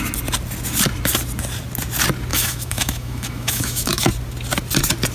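Trading cards handled and slid across one another: faint scrapes and flicks as each card is pushed off the stack, with a few sharper flicks near the end.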